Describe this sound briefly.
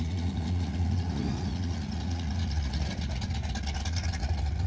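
A car engine running loudly and steadily with a low rumble as the car creeps along at walking pace.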